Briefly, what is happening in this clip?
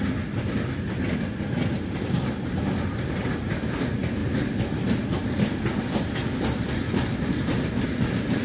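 Container freight train of flat wagons rolling past, its wheels making a steady clatter over the rails.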